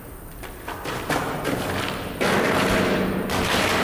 Maribor, Koroska cesta, Vinarjski potok - Jamming with location / another triggering acoustics session
No artificial processing, just playing with interesting naturally occuring echoes of a sub street passage. Part II - more stomping.